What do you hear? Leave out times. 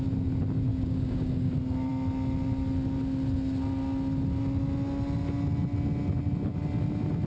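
Suzuki sportbike engine running at highway speed under a dense rushing noise. The pitch of the engine note shifts up and down a few times.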